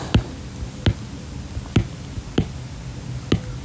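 Stylus tip tapping down on an iPad's glass screen: five faint, sharp clicks at uneven intervals as sculpting brush strokes are laid on.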